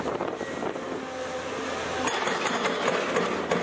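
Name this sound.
hydraulic breaker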